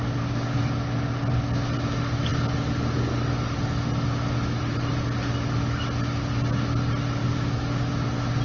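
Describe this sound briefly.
A steady low mechanical hum, even in level throughout.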